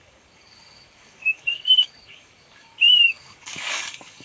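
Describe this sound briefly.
Small birds chirping in quick short high notes.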